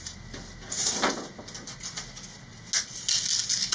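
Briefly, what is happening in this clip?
Thin vacuum-formed plastic wrap crackling and clicking as it is bent and the scored waste strip is snapped and peeled away from it, with irregular sharp snaps, a few of them loud.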